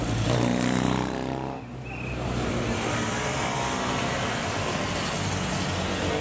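A motorcycle passes close by, its engine note swelling and then falling away within about the first two seconds. After that, steady street noise of traffic and a milling crowd.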